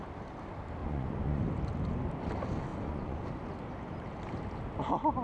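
River rapids rushing steadily, with wind buffeting the microphone, swelling about a second in. A brief wavering pitched sound comes near the end.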